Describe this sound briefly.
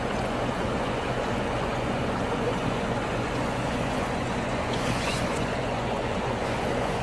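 Flowing stream water heard through a camera dipped under the surface.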